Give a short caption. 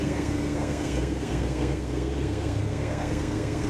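A boat engine running steadily: a constant low drone with a steady hum that holds the same pitch and level throughout.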